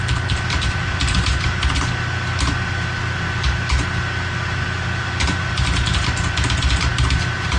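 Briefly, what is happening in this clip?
Typing on a computer keyboard: runs of quick key clicks with a couple of short pauses, over a steady faint electrical hum.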